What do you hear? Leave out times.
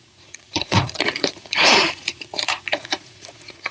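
Zipper on a leather case being pulled open in a few short rasps.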